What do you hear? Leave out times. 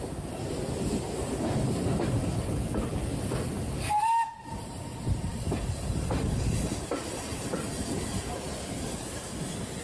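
Steam-hauled passenger train heard from an open carriage window while under way: wheels running and clicking over rail joints.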